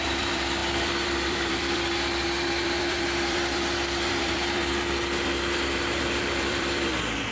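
Ninja blender motor running steadily, blending chopped cauliflower and water into a liquid, with a steady whine over the blade noise. Near the end it is switched off and the motor winds down with a falling whine.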